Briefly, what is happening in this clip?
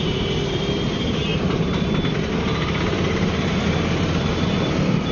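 Busy road traffic ridden through at close range: the steady running of many motorcycle and scooter engines with road noise, and now and then brief high beeps.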